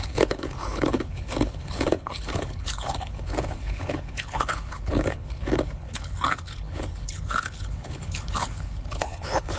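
Hard ice being bitten and chewed close to the microphone: an irregular run of sharp crunches and cracks, several a second.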